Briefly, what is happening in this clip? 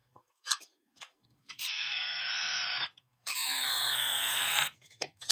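Power drill boring through a thin 1.6 mm steel hinge blank held in a vise.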